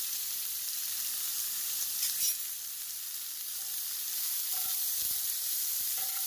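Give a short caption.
Green beans and squash sizzling steadily in hot bacon fat and olive oil in a cast-iron skillet.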